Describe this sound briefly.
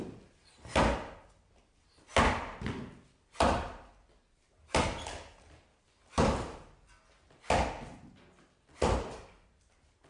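Axe strikes chopping into a log underfoot in an underhand chop.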